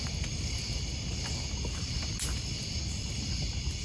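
A steady chorus of night insects such as crickets over a low rumble, with a few faint clicks and one sharp crack a little past halfway.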